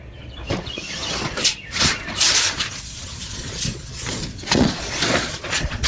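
Handling noise: irregular rustling and scuffing bursts from a handheld camera being moved about. The loudest come about two and a half seconds in and again near five seconds.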